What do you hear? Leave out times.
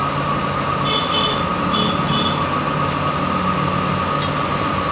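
Steady machine hum with a constant whine, like a motor running without change.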